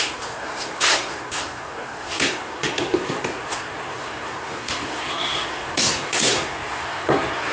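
Irregular knocks and clinks of blacksmith's tools and iron being handled at the forge and anvil, a sharp one every second or so with a quick cluster a little before the middle and the loudest pair about two-thirds of the way through.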